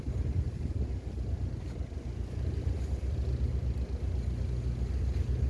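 Steady low rumble, wind buffeting the microphone.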